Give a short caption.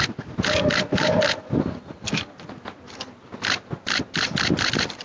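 Hushed crowd keeping a minute of silence.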